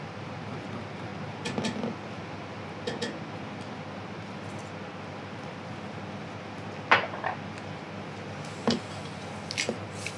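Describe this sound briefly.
Spatula scraping and tapping against a stainless steel mixing bowl and a stand-mixer whisk: scattered light knocks and clicks.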